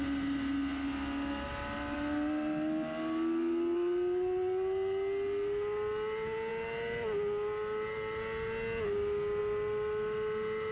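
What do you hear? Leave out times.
2006 Yamaha R6's 600 cc inline-four engine running hard at high revs on a race track. The note climbs and holds high.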